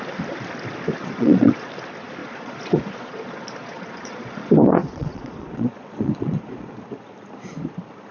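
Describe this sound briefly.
Water lapping and gurgling against a moving kayak's hull, with wind buffeting the microphone. A few low knocks and bumps come through.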